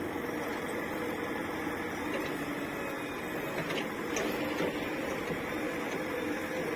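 Mahindra 475 DI tractor's diesel engine running steadily as it pulls a trolley loaded with earth, with a few light knocks about four and a half seconds in.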